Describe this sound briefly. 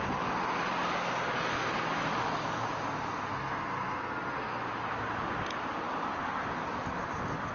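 Steady road traffic noise of cars passing on a busy street.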